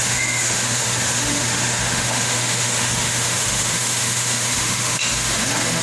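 Sardines and garlic sizzling in hot oil in a wok, stirred and scraped with a wooden spatula, over a steady low hum. A couple of short clicks near the end.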